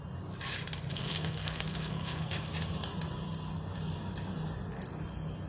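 Whole spices (bay leaf, nigella, fennel and fenugreek seeds, cloves, cardamom) sizzling and crackling in hot ghee for a tempering. The crackle swells about half a second in and is busiest in the middle, with scattered sharp pops.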